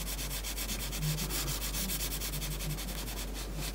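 A graphite pencil held on its side shading on paper: faint, quick back-and-forth scratching, many short strokes a second.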